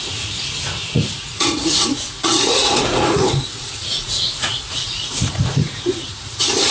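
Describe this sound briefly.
A metal spoon scraping and clanking against the sides of a large metal pot as fried rice is stirred and tossed, in irregular strokes.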